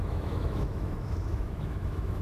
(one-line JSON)
{"title": "ESAD.CR - PIAPLACE1", "date": "2014-02-26 17:16:00", "description": "Recorded in exterior with ZoomH4, in stereo (x/y) close to air/ventilation thing. Use of headphones advised.", "latitude": "39.39", "longitude": "-9.14", "timezone": "Europe/Lisbon"}